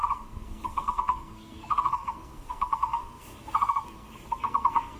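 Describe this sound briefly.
Taiwan barbet calling.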